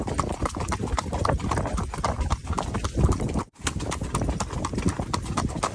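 Horse's hooves clip-clopping on a gravel road in a quick, steady rhythm of several hoofbeats a second, heard from the saddle. The sound cuts out briefly about three and a half seconds in.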